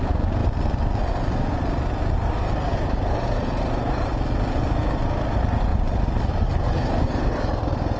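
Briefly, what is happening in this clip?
Kawasaki KLR650's single-cylinder four-stroke engine running under way on a dirt road, its pitch shifting up and down with the throttle, over a steady rush of wind and road noise on a helmet-mounted camera.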